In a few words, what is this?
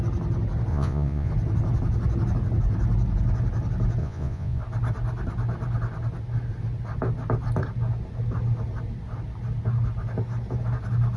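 pen writing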